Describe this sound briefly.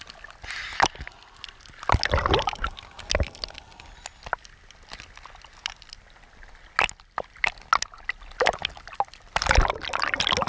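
Water sloshing and gurgling in irregular bursts, broken by many sharp clicks and knocks, as picked up by action cameras in and under the water.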